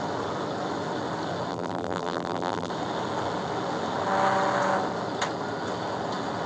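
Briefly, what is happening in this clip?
Steady loud road, wind and engine noise inside a police cruiser running at about 120–130 mph in pursuit.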